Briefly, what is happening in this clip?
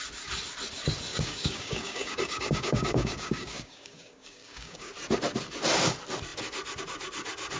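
Rubbing strokes on the wooden body of an 1890s Edward Preston & Sons wooden jack plane: steel wool scrubbing the stained wood.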